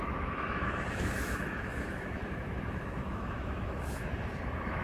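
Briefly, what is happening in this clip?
Heavy truck's diesel engine running at low speed as it hauls a wide building load, a steady low rumble that grows gradually louder as the truck comes closer.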